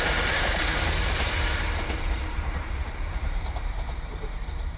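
Sangi Railway 101 series electric train running away along the track, its wheel-on-rail rumble and hum fading steadily as it recedes.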